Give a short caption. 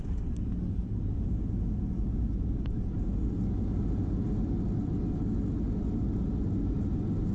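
Cabin noise of a Boeing 737-700 during its landing: the CFM56-7B jet engine and rushing airflow, heard from a seat beside the engine as a steady, loud low rumble.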